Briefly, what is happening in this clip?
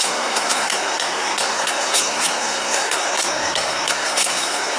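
Machete blade striking a sugarcane stalk and its leaves as it is trimmed.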